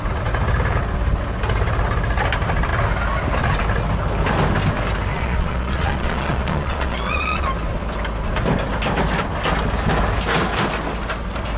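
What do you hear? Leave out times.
JCB 3DX backhoe loader's diesel engine running steadily under load as the backhoe digs and swings.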